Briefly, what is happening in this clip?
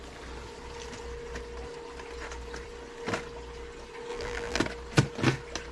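Minnow lures in plastic packaging handled and hung on display hooks.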